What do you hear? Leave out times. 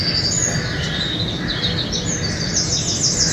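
Birdsong played on a television's speakers from a bird video: birds singing in repeated short, rapid high trills and chirps.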